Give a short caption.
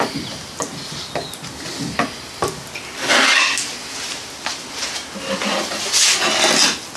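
Hand spreader scraping TotalFair epoxy fairing compound over a plywood boat bow in short, irregular strokes with small knocks.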